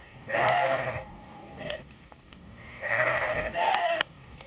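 Sheep bleating: two loud calls, about half a second in and about three seconds in, the second running straight into a shorter one.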